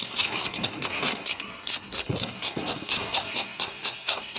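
Socket ratchet wrench clicking rapidly, about five or six clicks a second, as a socket on an extension turns a radiator-bracket mounting bolt. There are a couple of dull knocks partway through.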